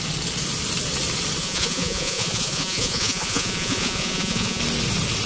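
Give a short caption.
Whole round scad (galunggong) frying in shallow hot oil in a pan: a steady sizzle with a few small pops.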